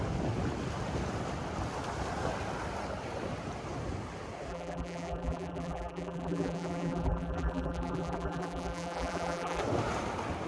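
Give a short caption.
Sea surf washing on a rocky shore, with wind buffeting the microphone.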